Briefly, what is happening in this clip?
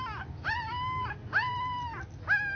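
Newborn puppies whining while they nurse.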